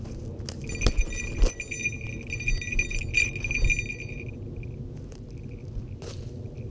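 A falconry bell on a goshawk jingling rapidly for about three and a half seconds, starting about half a second in, with two sharp knocks near its start. Low rustling and scuffing through dry brush underneath.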